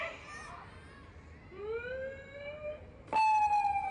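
Voices calling out with long drawn-out pitched cries: a rising call about two seconds in, then a sudden loud high call near the end, held and slowly falling in pitch.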